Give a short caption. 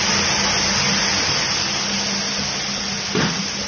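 Water on a hot cast-iron dosa tawa hissing and sizzling.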